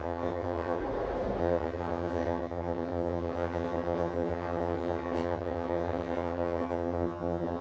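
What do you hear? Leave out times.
Tatra T3SU tram running along the track: a steady rumble of steel wheels on rails and running gear, heard from aboard.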